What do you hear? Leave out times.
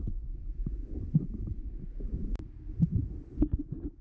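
Muffled underwater sound from a submerged camera.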